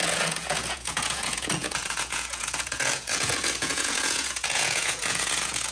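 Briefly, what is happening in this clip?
Clear protective plastic film being peeled off a mini fridge door, crackling and crinkling steadily.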